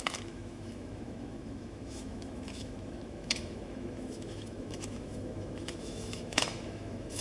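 Hands handling a smartphone still wrapped in its plastic protective film: sharp clicks and taps about half a second, three and a half and nearly six and a half seconds in, and a short crinkling rustle near the end, over a low steady hum.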